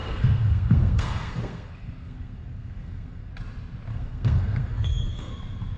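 Badminton doubles play on a wooden sports-hall floor: sharp racket strikes on the shuttlecock, thudding footfalls, and brief shoe squeaks on the court, one about four and a half seconds in, all ringing in a large hall.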